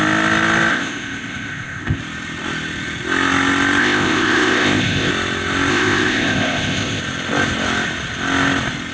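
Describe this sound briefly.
Dirt bike engine running under way, its pitch rising and falling as the throttle is opened and closed.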